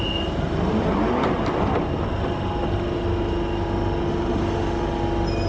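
London Underground 1992 Stock electric tube train starting away from the platform. A burst of noise comes about a second in, then a steady motor tone sets in as it gets moving.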